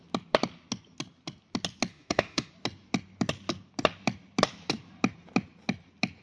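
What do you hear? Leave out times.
A large fixed-blade knife chopping into a standing stick of wood, with a series of sharp strikes.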